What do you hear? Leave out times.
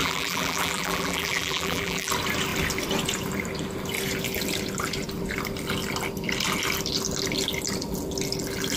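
Water poured in a stream from a jug into a hot frying pan of chicken pieces, a steady splashing pour with crackling and bubbling where it meets the hot oil.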